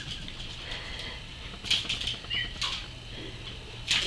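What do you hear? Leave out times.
Small Yorkshire terriers moving about on a tiled floor, their claws clicking and scrabbling, with a few short high squeaks.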